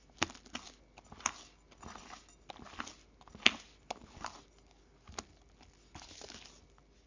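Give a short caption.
Spatula stirring and folding thick butter cake batter with lemon juice in a glass bowl: irregular sticky squelches and scrapes, with sharper clicks of the spatula against the glass.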